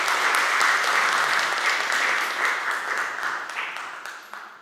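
Audience applauding. The dense clapping starts right away, holds steady, and fades away over the last few seconds.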